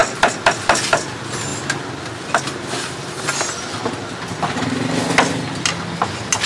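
Knife chopping on a cutting board: a quick run of knocks, about four a second, at the start and again near the end, with scattered single knocks between. A motor hums in the background around the middle.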